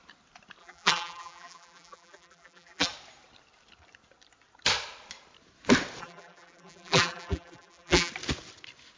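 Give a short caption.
Axe chopping into a fallen wooden branch.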